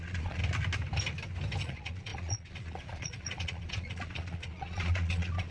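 Horse-drawn carriage on the move: irregular clopping and rattling over a steady low rumble.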